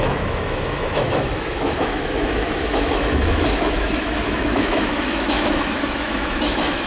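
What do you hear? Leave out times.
KiHa 40 diesel railcar running past.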